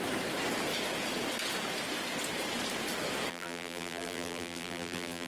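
Steady rain, with separate drops ticking close by; one sharper tick comes about one and a half seconds in.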